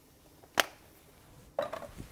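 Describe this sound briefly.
Kitchen items being handled on a countertop.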